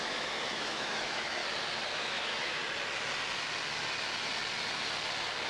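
Steady drone of a small plane's engine heard from inside the cabin in flight: an even rushing noise with a faint low hum under it.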